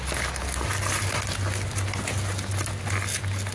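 Handling noise of cables and a fabric battery bag being tucked into place under a mobility scooter's frame: scattered soft rustles and small clicks, over a steady low hum.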